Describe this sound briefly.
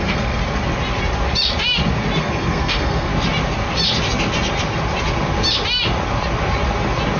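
Zebra finches calling.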